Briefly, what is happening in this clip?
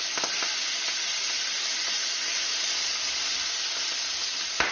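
Diced bacon sizzling steadily in a frying pan, stirred with a spatula.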